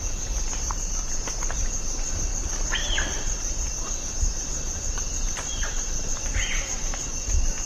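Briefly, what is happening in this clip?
Tropical rainforest ambience dominated by a steady, high-pitched cicada drone.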